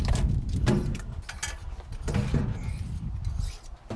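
Crappie knocking and rattling onto a steel fish-cleaning table as they are shaken out of a landing net: a few sharp knocks over a low, steady rumble.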